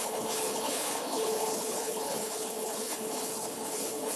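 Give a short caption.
Airbrush hissing steadily as it sprays gold paint onto a model car body, over a steady low machine hum.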